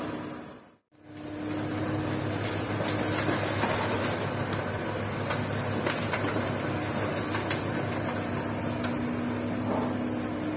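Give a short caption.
Komatsu PC200-6 hydraulic excavator's diesel engine running steadily under load.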